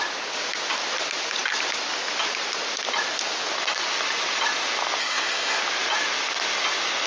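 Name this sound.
wall clock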